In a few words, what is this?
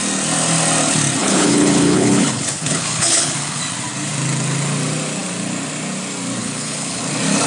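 motorcycle engine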